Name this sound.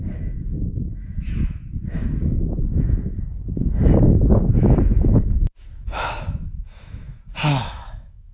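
breathing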